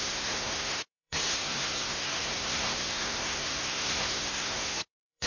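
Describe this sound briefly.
Loud steady static hiss filling the audio track.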